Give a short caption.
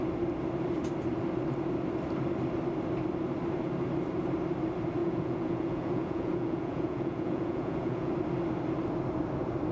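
Boeing 737-800 cabin in flight: the steady drone of the engines and the airflow over the fuselage, with a low hum running through it and a few faint ticks.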